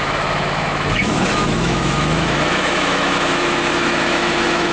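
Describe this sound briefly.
Wood-Mizer LT35HD portable band sawmill running steadily as its band blade saws along a red oak log.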